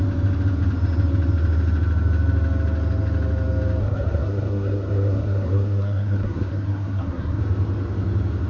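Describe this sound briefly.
Beko front-loading washing machine spinning its drum, a steady motor hum and whine.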